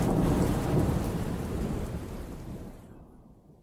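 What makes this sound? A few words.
noise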